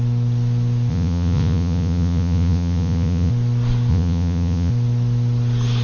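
Steady low electrical hum with a faint hiss under it, and a tiny click about three and a half seconds in.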